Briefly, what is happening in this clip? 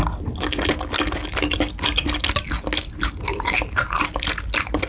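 Wet eating sounds: a person chewing soft, chewy tteokbokki rice cakes, with chopsticks stirring and lifting them from the spicy broth so that it drips and sloshes.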